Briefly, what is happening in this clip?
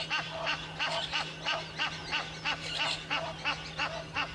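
Blacksmith lapwings calling.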